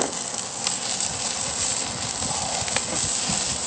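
Chunks of pork shoulder sizzling over hot charcoal on a kettle grill as fat drips and flares, a steady hiss broken by a few sharp crackles.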